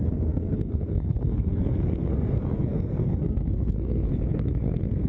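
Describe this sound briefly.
Wind rushing over the camera microphone on a paraglider in flight.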